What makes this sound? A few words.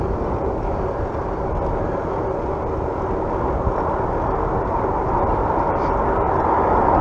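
bicycle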